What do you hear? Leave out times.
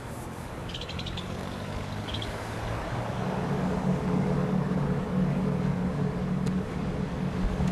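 Outdoor traffic ambience.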